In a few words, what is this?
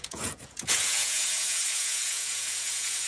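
cordless ratchet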